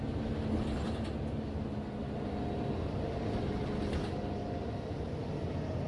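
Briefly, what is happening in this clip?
Scania OmniDekka double-decker bus under way, heard inside on the upper deck: a steady low engine drone whose pitch rises and falls as the bus accelerates and changes gear, with a few brief sharper noises over it.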